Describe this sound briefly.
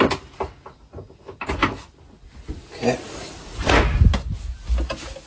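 Wooden cabin locker and cabinet panels being knocked and handled: a series of sharp knocks and dull thuds.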